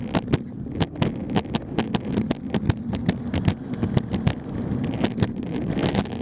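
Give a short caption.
Longboard's urethane wheels rolling fast on a concrete sidewalk, heard from right under the deck: a steady gritty rumble with frequent sharp clicks.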